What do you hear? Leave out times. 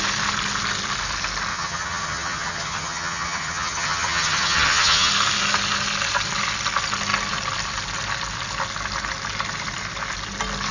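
Breaded chicken pieces sizzling steadily in hot coconut oil in a frying pan, the hiss swelling and easing, as pieces are lifted out with a slotted metal spatula.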